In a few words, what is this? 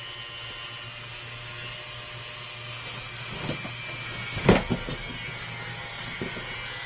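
tile saw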